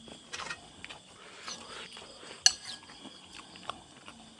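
A metal spoon clinking and scraping against a ceramic soup bowl during eating, a few separate clicks with the sharpest about two and a half seconds in, and soft chewing sounds between.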